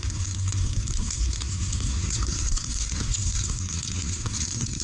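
Dry rice straw burning and crackling, with frequent irregular sharp snaps over a steady low rumble.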